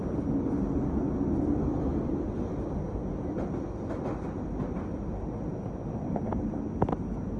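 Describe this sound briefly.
Cleveland RTA Green Line Breda light rail car running along the track with a steady rumble.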